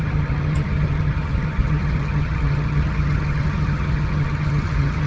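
Boom truck crane's engine running steadily, an even low drone with no change in speed.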